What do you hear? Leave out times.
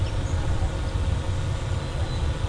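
DJI Mavic 2 Enterprise Dual quadcopter drone in flight, its propellers giving a steady buzzing hum made of many steady tones, over a low, uneven rumble.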